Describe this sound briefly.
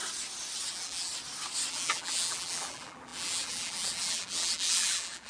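Wind, a rustling hiss that swells and fades in gusts.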